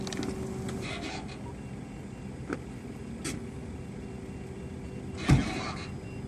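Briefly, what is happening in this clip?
Flatbed tow truck running steadily as a damaged car is loaded onto its ramps.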